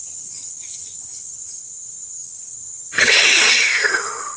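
Insects chirring steadily and high-pitched. About three seconds in, a sudden loud rush of noise cuts in and fades away over a second and a half.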